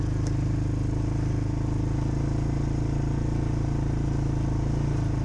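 ATV engine running steadily as the four-wheeler is driven along slowly, towing a dragged hog.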